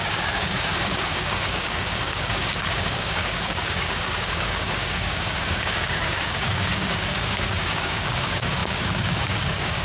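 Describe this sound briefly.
Steady rain falling on foliage, an even hiss with scattered sharp clicks of single drops.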